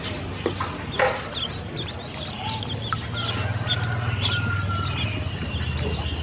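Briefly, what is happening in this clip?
A group of ducklings peeping continuously in short, high chirps, with a few sharp clicks scattered through.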